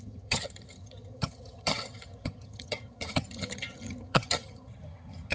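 A series of irregular sharp knocks and clinks, about eight of them, the loudest a little past halfway, like hard objects being handled and set down.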